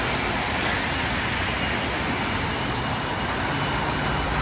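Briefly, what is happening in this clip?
Road traffic on a city street.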